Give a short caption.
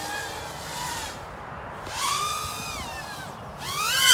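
Brushless motors of a 4-inch FPV quadcopter whining, the pitch rising and falling with throttle.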